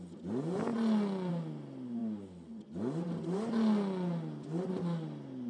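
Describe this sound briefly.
1998 Toyota Sienna minivan's 3.0-litre V6 through a custom side-pipe exhaust, revved over and over in quick blips that rise and fall back.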